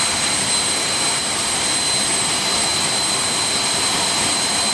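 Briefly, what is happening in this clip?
Homemade jet engine running at full throttle on a trailer test rig, at a 4:1 compressor pressure ratio.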